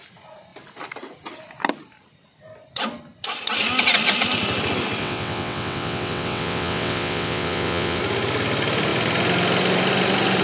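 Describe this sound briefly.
Kymco Super 8 scooter engine, with a few clicks.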